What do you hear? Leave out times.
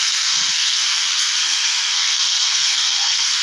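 Steady hiss of falling rain.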